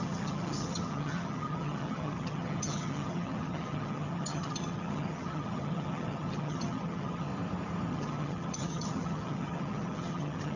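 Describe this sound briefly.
Metal cutlery clinking against a ceramic soup bowl a few times while eating, over a steady low hum.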